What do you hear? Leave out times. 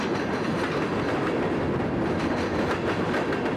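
CN freight train's tank cars and boxcars rolling past close by: steady noise of steel wheels on rail, with a rapid clickety-clack of wheels over the rail joints.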